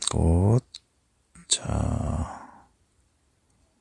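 A few sharp clicks of game tiles being handled and set on a table, between a short voiced murmur at the start and a breathy exhale that fades out about three seconds in.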